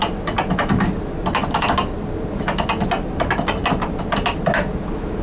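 Typing on a Commodore PET's keyboard: bursts of keystrokes with short pauses between them.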